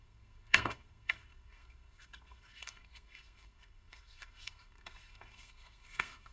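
Paper crinkling and rustling as a small glued paper box piece is handled and folded by hand, with a sharp tap about half a second in, a smaller one just after, and another near the end.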